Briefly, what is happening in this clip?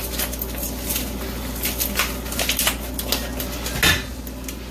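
Plastic packaging of ready-made barbecue ribs crinkling and crackling in gloved hands as the ribs are tipped into a glass casserole dish.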